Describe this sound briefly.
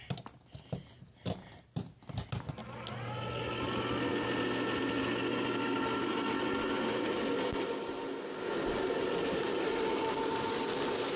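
A few handling knocks and clicks.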